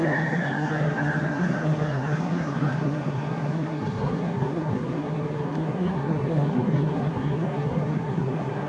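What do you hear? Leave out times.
Cabin noise inside a Boeing 787 airliner in flight: a steady rush of engine and airflow.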